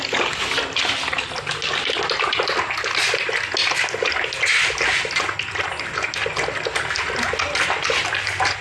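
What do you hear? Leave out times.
A litter of month-old puppies eating together from a stainless steel bowl.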